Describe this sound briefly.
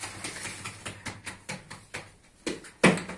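Irregular knocks, clicks and rustling from someone moving and handling things beside a tandoor oven.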